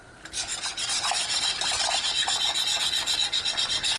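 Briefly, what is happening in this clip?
A wire whisk beating flour and water into a thin paste in a ceramic bowl, in repeated rubbing strokes.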